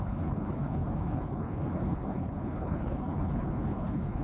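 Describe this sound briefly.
Airliner cabin noise in flight: a loud, steady low noise of the engines and the air rushing past the fuselage, unchanging throughout.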